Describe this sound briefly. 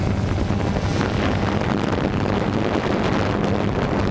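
Drone's electric motors and propellers whirring steadily, a whine made of several tones over a rushing noise.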